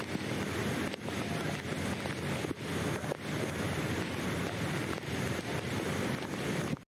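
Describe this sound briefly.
Steady rushing noise of heavy rain and a swollen, fast-flowing river in flood, with wind buffeting the microphone.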